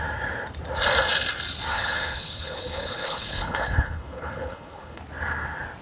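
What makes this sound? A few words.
breathing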